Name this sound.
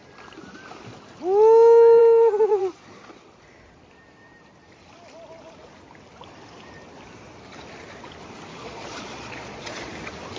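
river water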